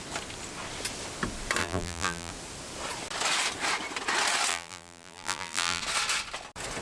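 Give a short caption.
Irregular knocking and clatter of gear being handled.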